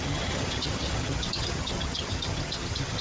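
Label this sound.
stapler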